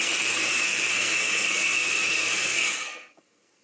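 Electric food processor pureeing canned black beans in their liquid: the motor runs steadily with a high whine, then winds down and stops about three seconds in.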